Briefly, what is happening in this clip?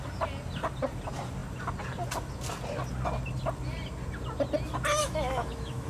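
A flock of chickens clucking and calling in short, repeated notes while pecking at feed.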